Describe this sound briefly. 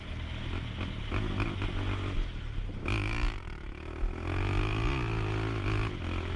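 Dirt bike engine being ridden hard around a motocross track.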